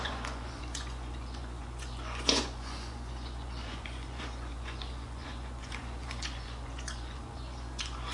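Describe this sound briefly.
A person crunching and chewing mouthfuls of Krave cereal close to the microphone, with scattered sharp crunches and clicks.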